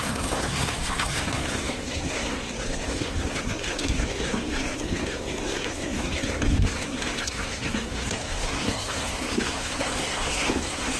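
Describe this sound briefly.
Water running and trickling steadily, from the stream that pours through the chute and turns a small wooden watermill.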